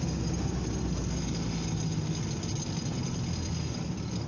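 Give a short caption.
Truck engine heard from inside the cab while driving slowly on a rough, potholed hill road, its pitch rising and falling with the throttle. A few knocks from the bumpy road come through early on.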